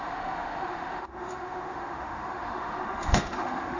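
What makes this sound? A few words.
traffic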